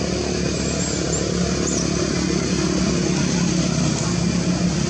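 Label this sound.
vehicle engine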